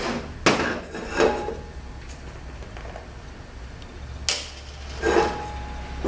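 Aluminium clutch drums from a 62TE automatic transmission clanking against each other and the steel workbench as they are handled and set down: a handful of sharp metal knocks in two clusters, a couple of them with a short metallic ring.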